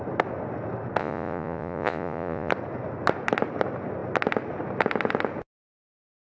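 Small-arms gunfire during an urban tank-and-infantry assault: single sharp shots about a second apart, quickening into short rapid bursts, over the steady noise of a tank's engine running. The sound cuts off suddenly near the end.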